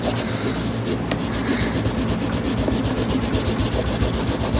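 Cloth rag scrubbing rapidly back and forth over the plastic case of an Amiga external floppy drive, wiping off sticky rubber-foot residue softened with WD-40. The scrubbing is steady and continuous, a fast run of fine rubbing strokes.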